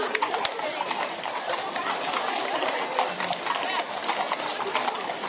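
Hooves of a group of ridden horses clip-clopping on a wet paved street, a dense, irregular run of sharp knocks, with onlookers talking underneath.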